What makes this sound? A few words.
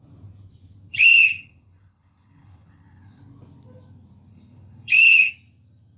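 whistle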